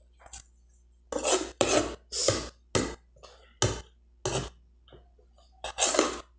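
Metal spoon scraping and clinking against a plate of couscous as food is scooped up, in a quick run of short scrapes.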